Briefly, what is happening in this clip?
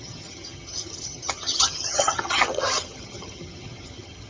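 Pages of a large paperback textbook being turned by hand, faint paper rustles and swishes.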